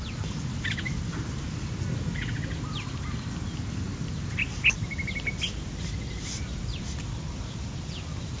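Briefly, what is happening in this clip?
Scattered short bird chirps.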